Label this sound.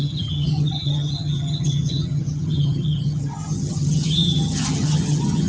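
birds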